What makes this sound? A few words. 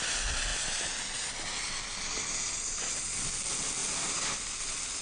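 firework fountain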